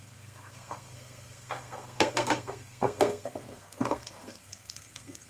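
Wooden spatula stirring and scraping onion, ginger and garlic frying in oil in a kadai, with a run of quick scraping strokes starting about two seconds in and a few more near the end, over a steady low hum.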